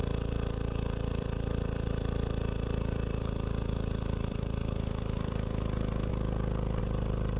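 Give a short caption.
Yamaha Serow 250's air-cooled single-cylinder engine running steadily under way, loud and close.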